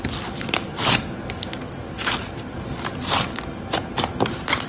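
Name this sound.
slime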